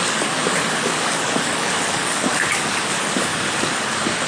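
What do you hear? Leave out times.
Steady hiss of rain.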